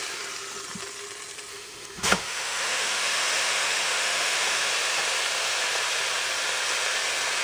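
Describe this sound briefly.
Seasoned beef chuck roast searing in the hot stainless inner pot of an Instant Pot on the sauté setting.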